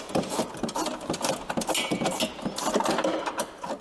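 A hand wrench clicking in quick, irregular runs as a nut is backed off a bolt on a snowmobile's front bumper mount.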